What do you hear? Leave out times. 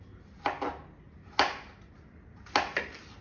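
Kitchen knife chopping vegetables on a cutting board.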